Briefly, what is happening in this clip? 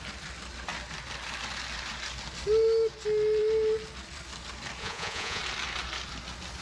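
LEGO Power Functions remote-control passenger train (set 60051) running round a small loop of plastic track.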